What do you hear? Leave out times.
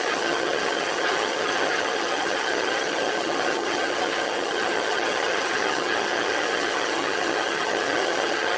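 Two gas torches burning with a steady, continuous hiss, their flames heating an O1 tool-steel blade for hardening.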